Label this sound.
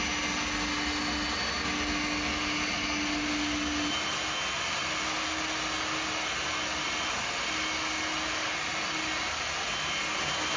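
cleaning robot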